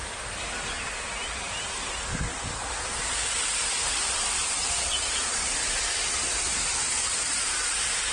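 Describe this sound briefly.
Outdoor park ambience.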